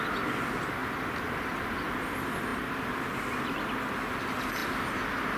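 Steady outdoor background hiss with a faint low hum, and a few faint, short, high bird chirps about every two and a half seconds.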